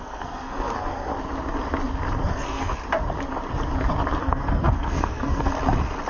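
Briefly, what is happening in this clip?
Mountain bike rolling along a dirt forest trail: steady tyre and drivetrain noise with small rattles and knocks, under heavy wind rumble on the microphone.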